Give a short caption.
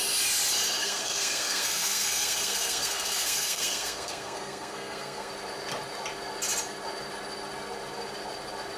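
Electric power tool working metal: a loud abrasive hiss over a steady motor hum. It eases off and bites in again several times.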